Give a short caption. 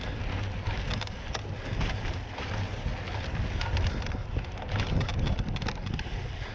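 Strong wind buffeting on the microphone of a camera carried on a mountain bike at speed, with frequent short clicks and rattles from the bike over the course.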